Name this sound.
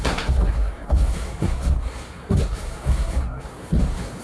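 footsteps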